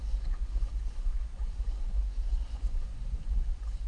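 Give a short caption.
Sea water splashing and lapping against the hull of a Hobie Outback kayak on choppy water.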